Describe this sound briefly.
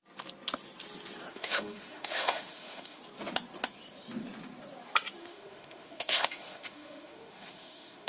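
Metal spoon and spatula clinking and scraping against stainless steel pots, bowls and a blackened frying pan as rice is scooped out and cooked pumpkin leaves are scraped into bowls.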